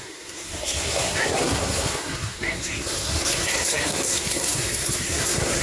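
Wind buffeting the microphone, a gusty low rumble that comes in about half a second in and carries on unevenly.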